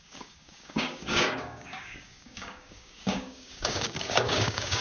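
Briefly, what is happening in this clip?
Galvanized metal feed can being opened and rummaged.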